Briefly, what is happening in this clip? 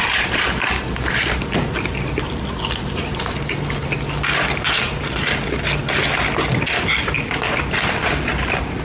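A person eating McDonald's food close to the microphone: biting and chewing, heard as irregular short mouth clicks and smacks.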